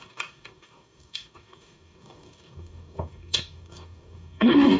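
Close-miked chewing with a few soft, wet mouth clicks, then a short vocal 'mm' near the end.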